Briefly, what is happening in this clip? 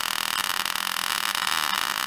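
MIG welder arc crackling and sizzling steadily as a bead is laid on a steel snowmobile ski.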